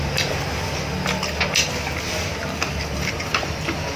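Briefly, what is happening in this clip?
A person chewing fried small fish and lettuce with the mouth close to the microphone: irregular wet mouth clicks and smacks, many in quick succession, over a low steady hum.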